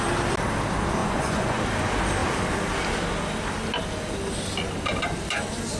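Steady background noise at a bungeoppang (fish-shaped bread) griddle, with four sharp clicks of tools and cast-iron molds about three and a half and five seconds in.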